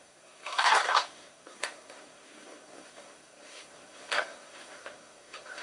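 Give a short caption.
Small plastic toys clattering and rattling in a few short bursts as a toddler handles them, with single knocks in between.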